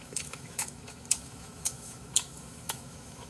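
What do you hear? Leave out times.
Chewing a mouthful of crunchy food.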